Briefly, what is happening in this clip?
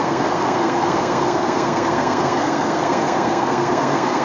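Steady cabin noise of a Boeing 737-800 airliner in flight, the hum of its CFM56-7B engines and the rush of air, heard from a passenger seat.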